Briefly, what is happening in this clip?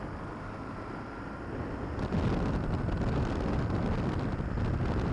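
BMW R1150GS Adventure's boxer twin engine running under way, its note shifting as the bike slows and picks up again.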